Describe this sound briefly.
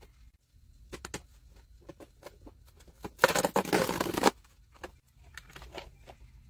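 Handling sounds of unboxing a toy: rustling and zipping at the fabric case and cardboard packaging.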